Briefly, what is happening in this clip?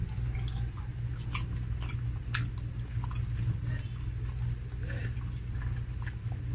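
Close-up chewing and biting of grilled chicken, with scattered sharp wet mouth clicks, over a steady low hum.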